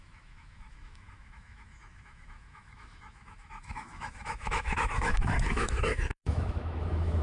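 A dog panting, faint at first and growing louder as it runs up close, loudest about five seconds in. After a sudden cut, a steady low hum like a car's cabin runs under it.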